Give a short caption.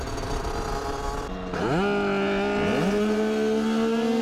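Two-stroke moped engine, a Beta Track with a 70 cc top end and Most expansion pipe, running under the rider.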